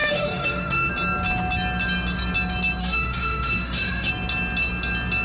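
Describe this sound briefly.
Railroad crossing signal display activated.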